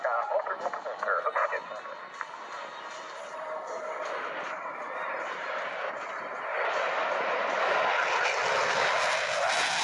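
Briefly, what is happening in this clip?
Twin F414 turbofan engines of an F/A-18F Super Hornet at full afterburner as the jet passes low and climbs away.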